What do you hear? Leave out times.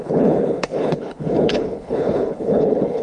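Hiker's footsteps scuffing over rocks and dry leaves in a steady walking rhythm, with several sharp clicks of trekking-pole tips striking rock.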